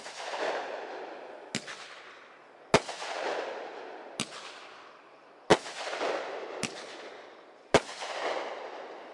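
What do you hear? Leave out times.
A 500g fireworks cake, Exploding Concussion, firing shot after shot.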